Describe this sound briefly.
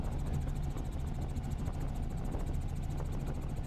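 Robinson R44 helicopter in steady cruise, its engine and rotor heard from inside the cabin as a steady, unbroken low drone.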